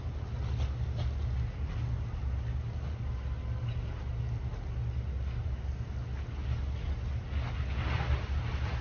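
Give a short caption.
Low, steady rumble of a high-speed catamaran ferry's diesel engines and waterjets as it pulls away from the berth.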